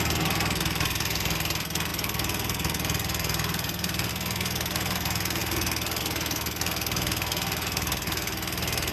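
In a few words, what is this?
boat engine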